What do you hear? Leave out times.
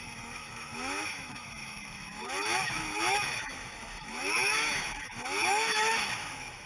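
Snowmobile engine being worked on and off the throttle.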